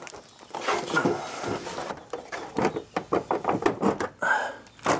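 Plastic knocks and clicks as a wall-mounted mini-split indoor head unit is pushed onto its metal mounting bracket, with rustling of its plastic protective wrap. A quick run of sharp knocks comes about three to four seconds in.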